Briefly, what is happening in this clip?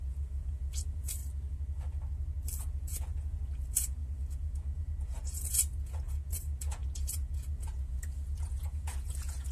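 Oily cleaning fluid splashing and dripping as hands rub and wash small metal hydraulic pump parts in a shallow metal tray.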